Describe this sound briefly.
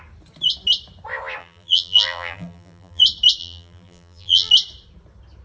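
Caged rain quail calling.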